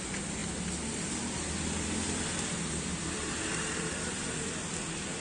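Steady rumble of road traffic with an even hiss.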